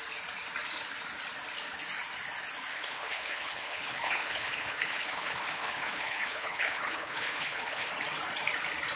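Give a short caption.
Heavy rain falling on a house roof, with runoff pouring off the eaves in thick streams: a steady, dense hiss of water, full of small patters.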